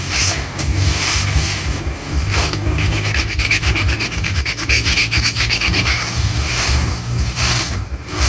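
Leafy branches rustling and scraping against a concrete slab as they are handled and spread out, with a run of fast rasping strokes in the middle and a steady low rumble underneath.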